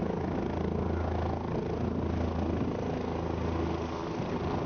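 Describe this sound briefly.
Police helicopter running on the ground: steady engine and rotor noise with a strong low rumble.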